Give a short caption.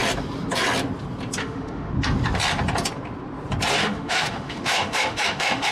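Hand ratchet wrench clicking in runs of back-and-forth strokes as it loosens bolts, with short pauses between runs.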